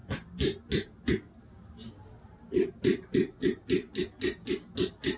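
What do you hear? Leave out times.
Repeated knocks on a glass mason jar packed with flour, worked to loosen the flour so it will pour out.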